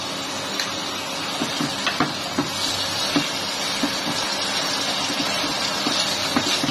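Thick spiced dried-fish masala sizzling in an aluminium pot as it is fried down, with a wooden spatula stirring it and knocking against the pot a few times.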